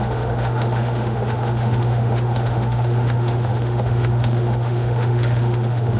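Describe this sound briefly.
Paint spinner's motor running at a steady speed, a low even hum with a thinner steady tone above it and faint scattered ticks.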